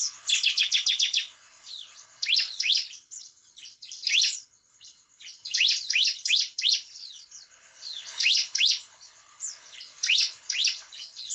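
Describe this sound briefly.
Bar-winged prinia (ciblek) calling.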